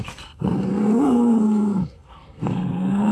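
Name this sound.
dog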